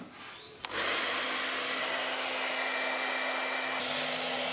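Handheld hair dryer switched on just under a second in, then blowing steadily: a loud rush of air over a constant low hum.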